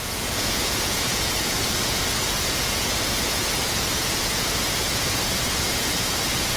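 Steady, even hiss with no tone or rhythm, starting abruptly in the first instant and holding level throughout.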